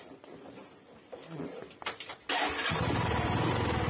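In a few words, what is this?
motorcycle engine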